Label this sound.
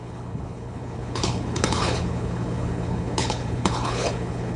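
spoon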